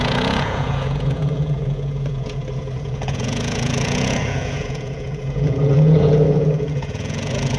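A vehicle engine runs under towing load and revs up three times, near the start, about halfway and about two-thirds through, while an ATV on a tow strap tries to pull a Jeep Grand Cherokee out of deep snow.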